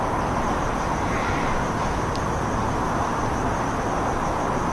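Crickets chirping in a steady, fast-pulsing trill over a continuous low rushing background. A single sharp click sounds about two and a half seconds in.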